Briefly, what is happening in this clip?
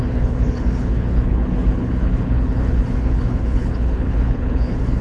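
Vehicle driving on a wet road, heard from inside the cabin: steady engine hum and road noise.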